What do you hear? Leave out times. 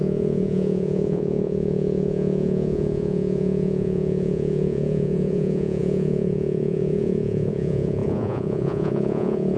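Small motorcycle engine running while riding, heard from the saddle.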